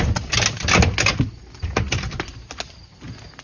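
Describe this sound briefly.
Footsteps and knocks on a wooden deck and its steps.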